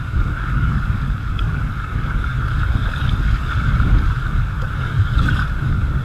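Fast, choppy river water rushing around a kayak running shallow rapids, with a steady low rumble of wind on the microphone.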